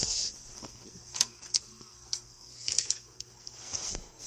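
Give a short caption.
Handling sounds of a sheet of paper and a pen being set out for drawing: short rustles of the paper and a few sharp clicks.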